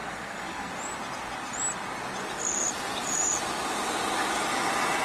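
Steady outdoor background noise, growing slightly louder toward the end, with four short, faint, high-pitched chirps in the first half.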